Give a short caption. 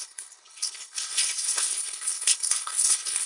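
Okonomiyaki and a fried egg sizzling faintly on an electric griddle, with metal spatulas scraping and tapping on the plate as a pancake is lifted and set down.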